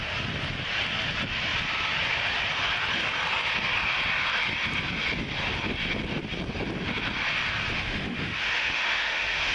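Airbus A320's jet engines running at low taxi power as the airliner lines up for take-off: a steady jet hiss over a low rumble. Wind buffets the microphone.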